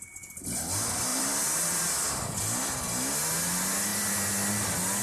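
Snowmobile engine revved hard, its track churning in deep snow as the sled is driven to get unstuck. The revs climb about half a second in, dip briefly, hold high, then drop off at the end.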